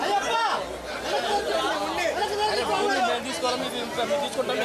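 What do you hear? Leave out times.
Crowd chatter: many people talking and calling out at once, their voices overlapping with no break.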